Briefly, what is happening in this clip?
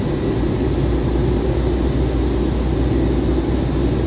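Steady low rumble of an Airbus A321 in flight, heard inside the passenger cabin: engine and airflow noise. A few faint ticks come through it.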